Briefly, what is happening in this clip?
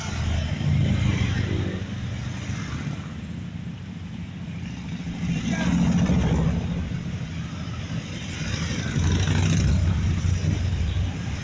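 A column of cruiser and touring motorcycles riding past one after another, each engine's sound swelling as the bike comes close and fading as it goes by.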